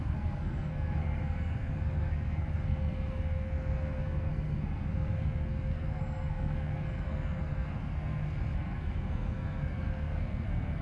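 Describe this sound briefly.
Steady low machinery rumble with a constant hum over it, unchanging throughout.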